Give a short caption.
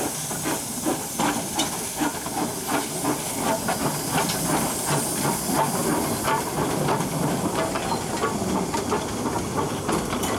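Two small industrial steam tank locomotives starting away and passing close by, with steam hissing from the cylinders.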